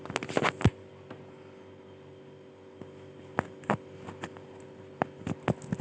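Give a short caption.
Scattered clicks and taps with a brief rustle.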